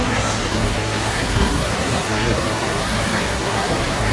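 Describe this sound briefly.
Steady background noise with a low hum that comes and goes, and faint short high chirps scattered through it.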